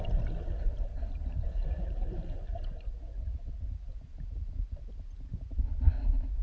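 Muffled underwater noise picked up by a submerged camera: an irregular low rumble of water moving around the housing. It eases off around the middle and strengthens again near the end.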